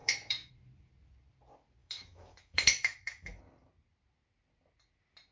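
Short clinks and knocks of seasoning bottles being handled and tipped over a frying pan, in a few quick clusters, loudest about two and a half seconds in. Two faint clicks follow near the end.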